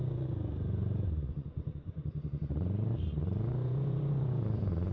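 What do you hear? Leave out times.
Yamaha YZF-R3's parallel-twin engine heard from the rider's seat while riding, its pitch falling and rising several times as the throttle is eased off and opened again.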